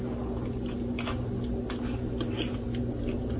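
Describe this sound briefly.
A person chewing a soup dumpling close to the microphone, with a few short mouth clicks.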